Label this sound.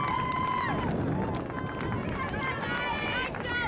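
shouting voices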